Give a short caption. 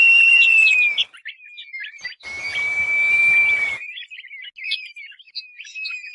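Crested partridge (roul-roul) calling.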